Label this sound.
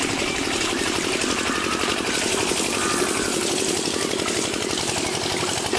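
water pump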